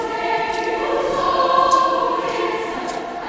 Lisboa, Igreja de Loreto Christmas
Christmas choir concert
Portugal, European Union